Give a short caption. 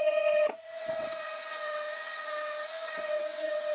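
Handheld electric orbital sander running with a steady high whine as it sands the edge of a wooden heart-shaped piece; the pitch wavers and dips briefly now and then as the pad is pressed into the wood, with a few light knocks.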